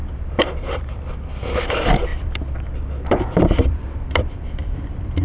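Handling noise from the recording camera as it is picked up and moved: rubbing, with a longer shuffling swell about two seconds in, and several sharp knocks and clicks, the loudest a little past three seconds.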